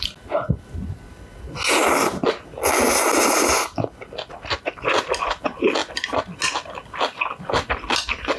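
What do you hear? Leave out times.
Close-up eating sounds of spicy instant ramen: wet chewing and smacking, broken by several long slurps of noodles.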